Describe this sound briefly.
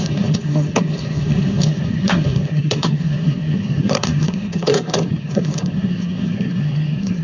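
Small metal clicks and light handling sounds over a faint hum.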